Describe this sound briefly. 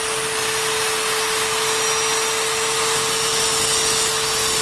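Electric angle grinder spinning up and grinding a steel bar clean before welding, with a steady high whine.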